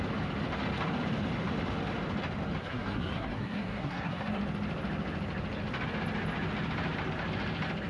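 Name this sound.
boat engine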